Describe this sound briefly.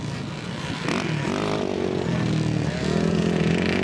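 Racing ATV (quad) engine revving hard on a dirt track, its pitch rising and falling again and again as the rider opens and closes the throttle.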